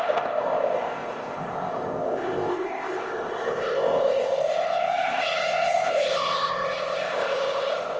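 Ferrari Formula 1 car's V10 engine at high revs, a shrill scream. Its pitch sinks, then climbs steadily as the car accelerates, then drops sharply three times in quick succession in the second half as it snaps through upshifts.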